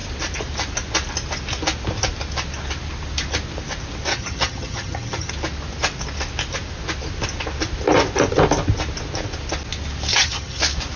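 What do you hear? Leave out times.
A person chewing crispy fried vegetables and fresh herb leaves close to the microphone: faint, scattered crunches and mouth clicks.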